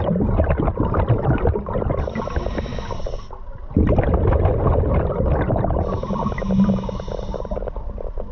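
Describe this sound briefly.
A scuba diver breathing through a regulator underwater: a short hissing inhalation.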